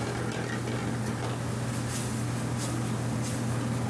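Diced chorizo sizzling and simmering in white wine and garlic in a hot aluminium sauté pan over a gas burner, with scattered pops and a pan toss near the end. A steady low hum runs underneath.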